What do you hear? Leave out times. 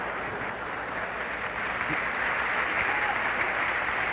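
A lecture-hall audience applauding.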